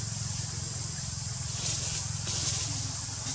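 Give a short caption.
Steady outdoor background.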